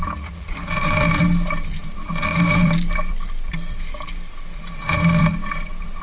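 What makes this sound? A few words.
elephant movement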